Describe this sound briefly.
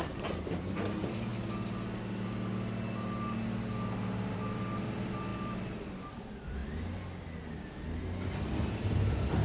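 Cat 966G wheel loader's diesel engine running and revving as it works, with its reversing alarm beeping steadily in two spells.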